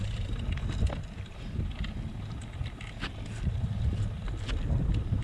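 Wind buffeting the microphone of a camera on a moving road bike, with its tyres rolling over a dry dirt road. A few short clicks and rattles come from gravel and the bike.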